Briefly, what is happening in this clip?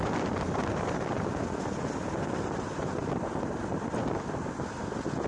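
Steady wind rush and buffeting on the microphone from a moving car, with road noise under it and frequent brief flutters.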